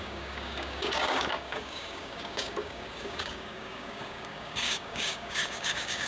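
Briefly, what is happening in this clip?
A horse's hoof being worked with farrier's hand tools: a sharp scrape of the hoof knife paring the sole.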